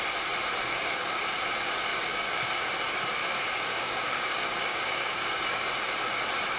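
Handheld craft heat tool blowing steadily, a constant rush of air with a faint even whine from its fan motor, as it dries freshly applied chalk paste.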